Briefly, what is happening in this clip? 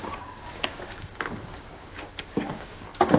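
Brown paper parcel being handled, the wrapping rustling and crinkling.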